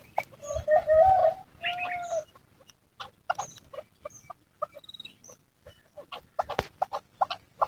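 Chukar partridge calling: two pitched calls about a half and one and a half seconds in, followed by a run of short, sharp notes.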